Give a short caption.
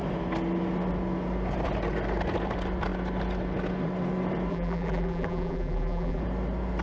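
Bobcat loader's engine running steadily, a continuous even drone with a low rumble underneath.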